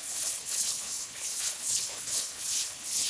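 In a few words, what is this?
scrub brush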